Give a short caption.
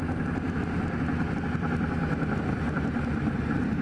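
Kawasaki Z1000 inline-four running through a 4-into-1 exhaust, heard from the saddle with wind noise.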